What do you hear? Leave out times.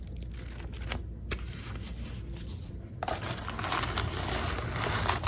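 Paper and tissue rustling and crinkling as a gift box is unwrapped by hand, in bursts with short handling clicks and knocks between them.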